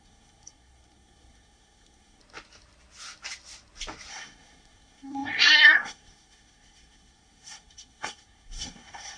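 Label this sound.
cat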